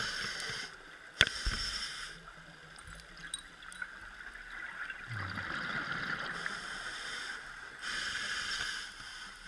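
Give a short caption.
Scuba diver's regulator breathing underwater.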